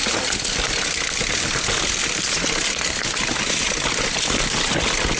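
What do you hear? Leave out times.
Mountain bike riding down a dry-leaf-covered dirt singletrack: tyres rolling over leaves and dirt with the bike rattling and giving sharp knocks over roots and stones.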